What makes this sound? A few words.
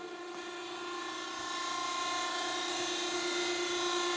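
baler motor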